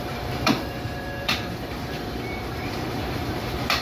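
Three sharp knocks of a butcher's cleaver chopping pork on a block, two close together near the start and one near the end, over steady market background noise.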